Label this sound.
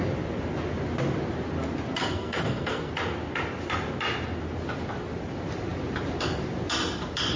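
knocking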